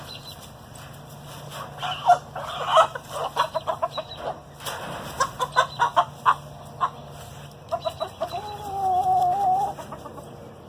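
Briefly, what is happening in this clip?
Rhode Island Red chickens clucking in quick runs of short notes.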